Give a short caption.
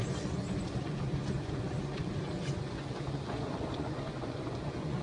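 Automatic car wash heard from inside the car's cabin.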